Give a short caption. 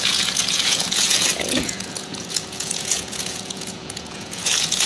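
Plastic packaging crinkling and rustling as it is handled and opened.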